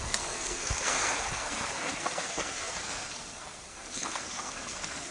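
Small waves washing onto a pebble beach, a steady sea wash that swells about a second in and eases off toward the end.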